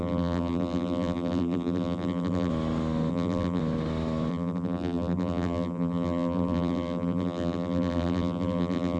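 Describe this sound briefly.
KXD 612 Pro pit bike engine running.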